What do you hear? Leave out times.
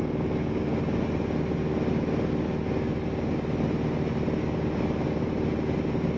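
Piper PA-28-180 Cherokee's four-cylinder Lycoming O-360 engine and propeller droning steadily in the cabin on final approach to landing.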